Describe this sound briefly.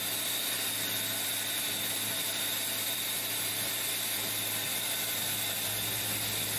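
Makino A71 horizontal machining center running, its spindle giving a steady multi-toned whine over a constant hiss.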